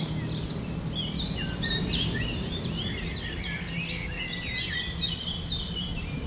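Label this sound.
bird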